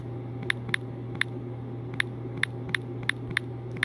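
Typing on a phone's on-screen keyboard: about ten short, crisp clicks, one per key, unevenly spaced, over a steady low hum.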